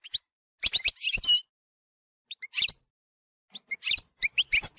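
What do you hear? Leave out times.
European goldfinch singing.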